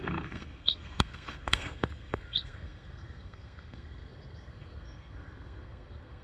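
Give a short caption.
Small bird chirping outdoors.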